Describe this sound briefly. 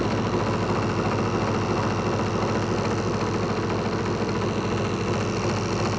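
Distributor testing machine running steadily, its motor spinning a Ferrari twin-points distributor with an even hum while the freshly reset points gaps are checked.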